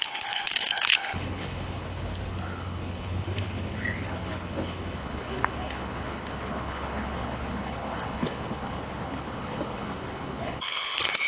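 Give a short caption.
Old Sears Craftsman table saw running.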